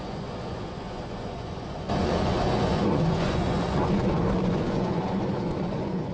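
Single-engine propeller aircraft's engine and propeller, heard from inside the cockpit as a steady drone that jumps louder suddenly about one and a half seconds in.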